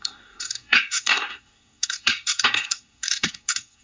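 DeWALT cutters biting through soft 2×2.5 mm² copper cable: a series of short crunches and sharp snaps, several separate cuts with quiet between, the cable cut easily without strain.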